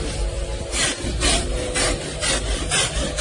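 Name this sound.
vacuum cleaner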